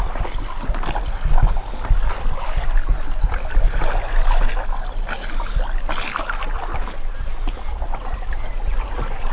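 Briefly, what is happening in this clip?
Water rushing and splashing along the hull of a dinghy under way, with wind buffeting the microphone in an uneven, gusting rumble.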